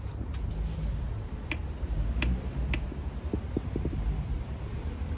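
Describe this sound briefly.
Low rumble with a scatter of light clicks and taps as a hand handles the mobility scooter's tiller column.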